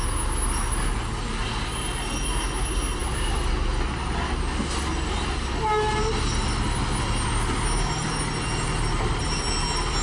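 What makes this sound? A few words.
truck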